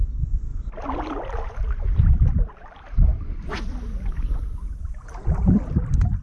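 Wind buffeting the microphone as a constant uneven low rumble, with water sloshing at the lake's edge and a sharp knock about four seconds in.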